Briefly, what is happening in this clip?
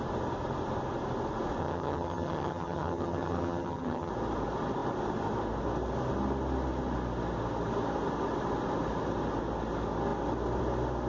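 Cessna 172's piston engine and propeller running steadily on final approach, heard inside the cabin.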